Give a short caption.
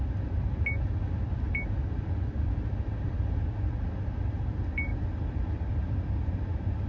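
70mai A200 dashcam's button-press beeps: short single high beeps, about twenty at uneven intervals, one for each press of its menu buttons, with the speaker volume set to low. A steady low rumble runs underneath.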